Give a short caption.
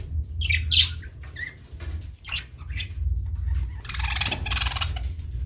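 A flock of budgerigars chirping and chattering in short, high calls.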